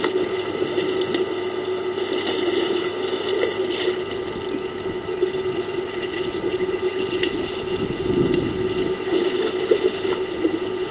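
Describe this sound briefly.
Elephants splashing and wading in a waterhole, over a steady mechanical hum.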